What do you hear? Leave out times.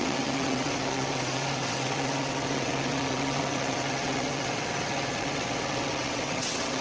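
Factory machinery running steadily: a constant hiss with a low hum under it.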